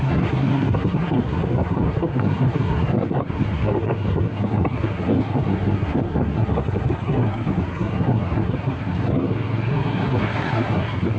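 Dual-sport motorcycle engine running while riding down a road, heard from the rider's seat as a continuous, uneven rumble.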